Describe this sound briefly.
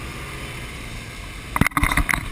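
Wind buffeting and crackling on a motorbike-mounted camera's microphone over the hum of the engine while riding.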